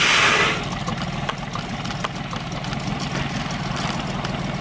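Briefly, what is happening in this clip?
Boat's outboard motor idling steadily.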